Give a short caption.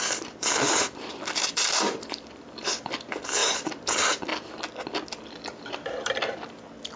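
Close-miked eating of spicy stir-fried instant noodles (Buldak bokkeum-myeon): a series of short slurps and chewing sounds with quiet gaps between them.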